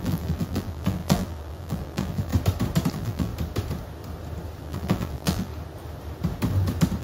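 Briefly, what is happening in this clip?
Typing on a laptop keyboard: a quiet, irregular stream of key clicks over a low background rumble.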